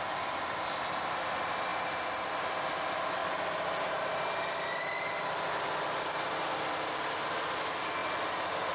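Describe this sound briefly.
Maintenance-of-way work train of gondolas and rail-handling flatcars rolling past on the track: a steady rumble of wheels on rail, with three short wheel squeals and a few sharp clanks.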